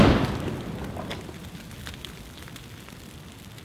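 A loud explosion boom that hits suddenly and dies away over about two seconds, followed by scattered crackles.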